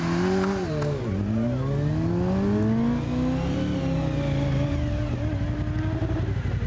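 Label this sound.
motorcycle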